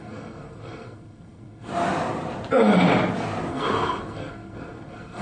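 A weightlifter's hard, forceful breaths while pressing a barbell overhead: a sudden loud exhale about two and a half seconds in, with softer breaths shortly before and after it and another near the end.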